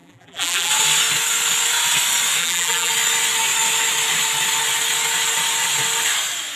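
Corded electric drill running at a steady speed for about six seconds, boring into the wall, then spinning down as the trigger is let go.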